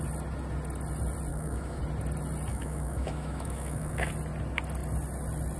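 Steady low hum of a running engine, with a few faint clicks about four seconds in.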